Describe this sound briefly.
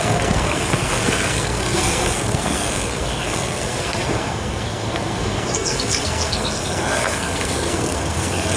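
Bike tyres rolling on the concrete of a skatepark bowl over steady outdoor noise.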